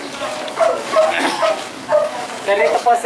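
Indistinct voices of people talking, louder and choppier from about half a second in.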